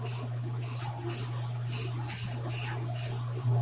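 Aerosol spray can of grey paint spraying in short bursts, about two a second, over a steady low hum.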